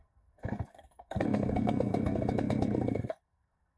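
Holzfforma 395XP two-stroke chainsaw engine firing briefly, then running fast for about two seconds before cutting off suddenly.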